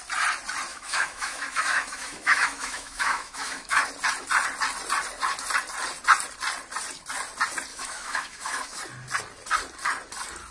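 A cow being milked by hand with both hands: streams of milk squirting into a plastic bucket that is partly full of milk, a rhythmic swishing about three squirts a second.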